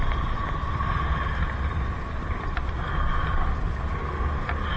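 Low wind rumble on a helmet camera's microphone during a bike ride through traffic, with a faint steady hum and two light clicks about two and a half and four and a half seconds in.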